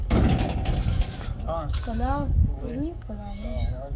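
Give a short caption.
Small pickup truck engine revving up and down as the truck drives over muddy ground, in two surges.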